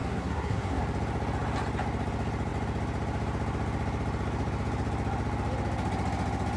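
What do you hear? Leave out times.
Engine-driven clay brick-moulding machine running steadily as clay is pressed through it, a constant mechanical hum with a few faint clicks.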